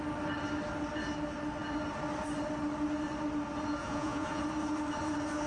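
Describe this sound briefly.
Freight locomotive's multi-chime air horn.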